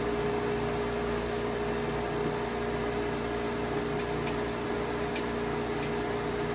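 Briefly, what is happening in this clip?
Gold Medal Econo Floss cotton candy machine running, its spinner head spinning melted sugar into floss: a steady motor hum with a few faint clicks.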